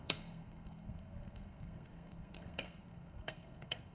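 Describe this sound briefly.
Hard plastic clicks and taps as parts of a Super Robot Chogokin Genesic Gaogaigar action figure are handled and fitted into place.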